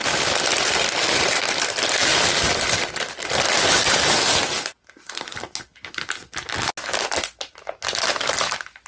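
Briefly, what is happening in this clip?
Plastic poly mailer bag crinkling and rustling as it is pulled and torn open by hand and rummaged through.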